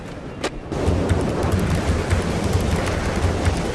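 Wind rushing over the camera microphone in skydiving freefall: a loud, steady rush with low buffeting that starts about a second in, after a quieter stretch with two sharp clicks.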